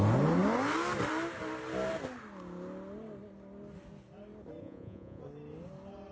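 Supercar launching from a standing start with wheelspin: the engine revs up sharply, shifts up twice within about two seconds, and fades as the car pulls away into the distance.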